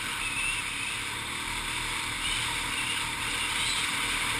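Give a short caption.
ATV engine running under way across sand.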